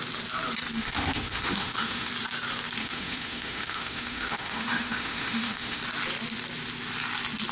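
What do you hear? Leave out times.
Macaroni and shredded cheddar sizzling as it fries in the pan, the cheese melting and crisping on the bottom, while a spatula scrapes underneath and turns the mixture over. Scattered light clicks of the spatula on the pan.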